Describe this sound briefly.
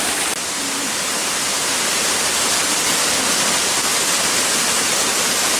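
Waterfall rushing in a steady, even hiss.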